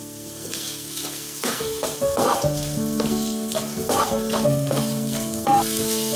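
Wooden spatula stirring and scraping eggs and potatoes in a hot honeycomb-textured frying pan, with the food sizzling. From about a second in come repeated scraping strokes against the pan.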